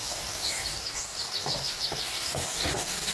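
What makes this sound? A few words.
wooden spoon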